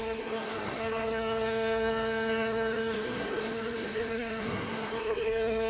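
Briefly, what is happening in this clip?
Automatic hydraulic baler running.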